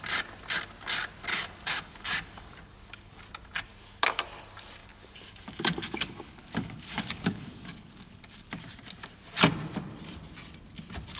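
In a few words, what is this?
ratchet wrench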